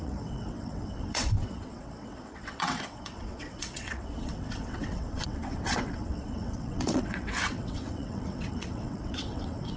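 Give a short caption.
Handling of an AirPods Pro charging case and its cardboard box inserts: scattered small plastic and cardboard clicks, taps and rustles.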